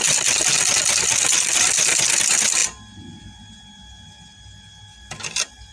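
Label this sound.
whisk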